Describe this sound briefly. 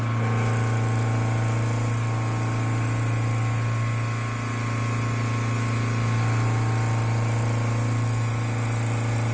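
CNC wood lathe running, its motors humming steadily as a cutter and a spinning flap sanding wheel work a turning wooden spindle.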